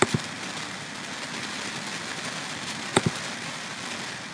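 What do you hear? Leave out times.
Computer mouse clicks.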